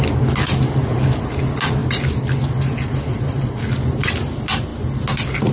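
A spoon stirring and mashing crumbled tofu in a glass bowl: soft squishing with irregular clinks of the spoon against the bowl, over a steady low hum.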